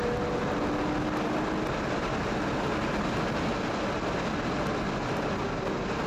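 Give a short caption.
Nissan GT-R's engine heard from on board at speed on a race track.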